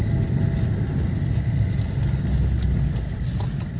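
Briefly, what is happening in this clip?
Car engine and tyre noise heard from inside the cabin while driving.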